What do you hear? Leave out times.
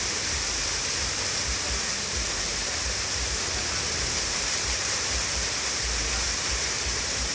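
Heavy rain falling steadily: a dense, even hiss, with an irregular low rumble underneath.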